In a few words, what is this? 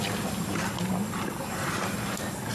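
leaf rustling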